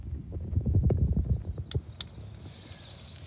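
Low thumps and rumbling from handling and work at the compartment, then two sharp clicks about a quarter second apart halfway through, followed by a faint steady hiss.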